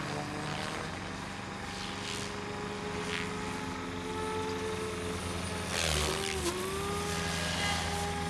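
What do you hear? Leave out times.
SAB Goblin 700 electric RC helicopter flying 3D aerobatics: a steady motor and gear whine over the rotor's drone, with rotor whooshes as it manoeuvres.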